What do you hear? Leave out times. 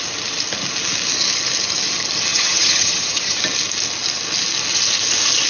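Tempura frying in a small pan of hot oil, a steady sizzle and bubbling.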